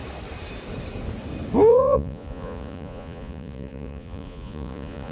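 Surf washing up the beach with wind buffeting the microphone, and a short rising shout about two seconds in.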